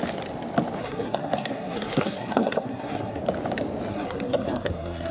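Footsteps on a paved path and small clicks and knocks of handled fishing gear, irregular and uneven, over a steady low background rumble.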